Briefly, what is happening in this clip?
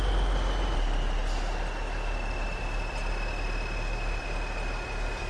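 Heavy diesel truck engine running at low speed, with a steady high whine over its rumble.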